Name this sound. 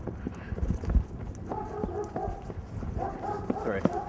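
footsteps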